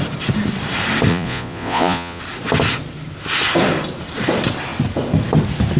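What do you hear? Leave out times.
Rustling and a zip as a handbag is rummaged through, with scattered clicks and knocks of objects being handled and set down on a table.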